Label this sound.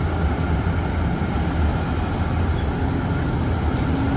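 truck engine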